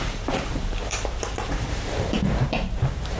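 A woman's quiet, breathy laughter at the start, then a few faint, sharp clicks scattered through the rest.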